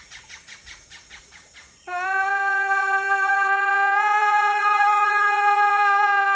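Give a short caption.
Amazon rainforest sounds.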